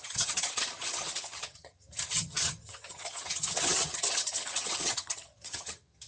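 Irregular rustling and crinkling of plastic bags being handled and rummaged through, with quick light clicks and a couple of brief pauses.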